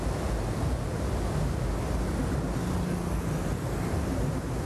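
Swollen monsoon Ganga rushing through the gates of Bhimgoda Barrage: a loud, steady noise of churning, turbulent floodwater below the barrage.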